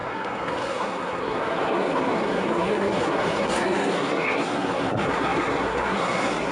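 Steady outdoor rushing noise that swells over the first couple of seconds, with one sharp knock about five seconds in.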